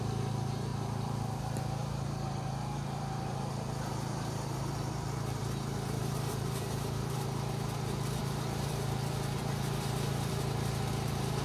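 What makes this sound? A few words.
cylinder mower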